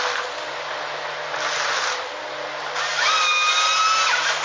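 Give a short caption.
Ponsse Ergo forest harvester working: its diesel engine runs steadily under repeated bursts of hydraulic and cutting noise.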